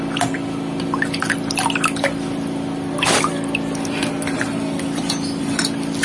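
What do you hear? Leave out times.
Plastic spatula stirring coconut milk and water in a metal pot.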